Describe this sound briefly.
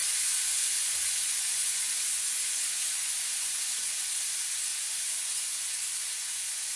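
Chopped onion, tomato, scallion, garlic and thyme sizzling in hot butter in a frying pan.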